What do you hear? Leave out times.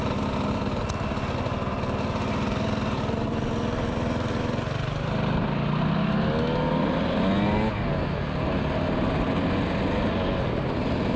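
Suzuki RM125 two-stroke dirt bike engine running hard under the rider.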